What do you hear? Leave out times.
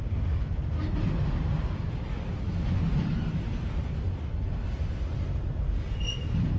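Freight train of autorack cars rolling past, with a steady low rumble of steel wheels on rail. A few faint short squeaks.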